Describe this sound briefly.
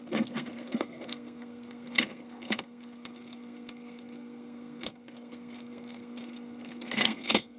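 Small metal tools handled on a workbench: a steel drill-bit gauge and a hinged metal drill-bit case giving scattered clicks and clinks as a drill bit is picked out.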